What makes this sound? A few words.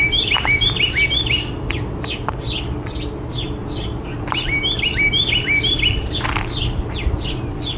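bird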